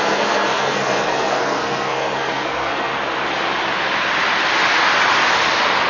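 AgustaWestland AW109 twin-turbine air ambulance helicopter climbing away after takeoff: steady rotor and turbine noise, dipping a little midway and rising again near the end.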